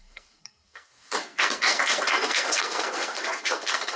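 A small audience applauding, starting about a second in.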